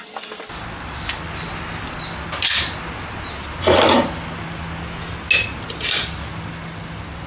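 A few sharp metal clinks and taps as a steel arbor and a toothed steel disc are handled and fitted together, four in all, the second a short rattle lasting a little longer.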